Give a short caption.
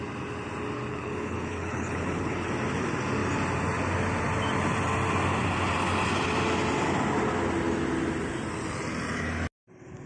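Diesel engine of a heavy dump truck running as it drives along the road, with tyre and road noise.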